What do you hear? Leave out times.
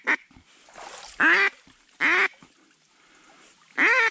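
Mallard hen-type quacking in repeated runs of four to seven quick quacks, each run falling away.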